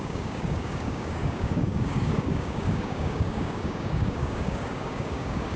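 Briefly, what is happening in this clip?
Wind buffeting the microphone over small waves washing up on a sandy shore.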